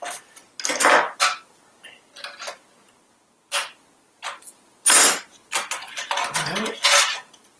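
Irregular metallic clinks, clanks and scrapes of hand tools, a spanner and a screwdriver, working at the nuts and clip of a Citroën 2CV engine's front mount. The loudest clank comes about four and a half seconds in.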